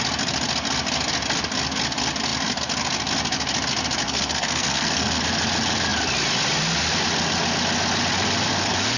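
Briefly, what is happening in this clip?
Supercharged V8 racing engine of a tractor-pulling machine idling roughly and loudly.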